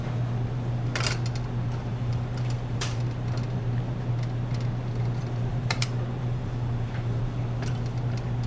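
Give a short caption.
A steady low machine hum, with four short, sharp clicks or taps spread through it.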